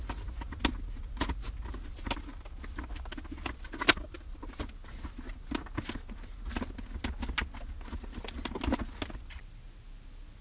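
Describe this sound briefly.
Irregular plastic clicks and knocks as a headlight's clear lens is handled and pressed down onto its housing, seating it on fresh butyl sealant before the headlight is baked, over a low steady hum.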